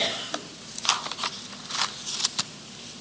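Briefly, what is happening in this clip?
Several short, faint rustles of thin Bible pages being turned by hand.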